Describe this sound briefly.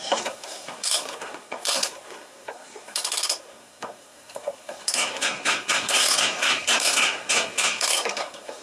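Ratchet socket wrench clicking in short runs of strokes as the nuts on a water heater's heating-element flange are tightened in a cross pattern.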